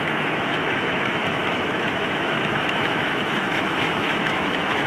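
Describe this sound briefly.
Model freight train cars rolling past, their metal wheels making a steady, even running noise on the track.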